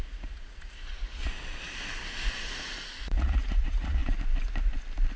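Steady hiss of surf and wind on the beach; about three seconds in, a loud low rumble with short knocks starts on the camera microphone as the camera is moved.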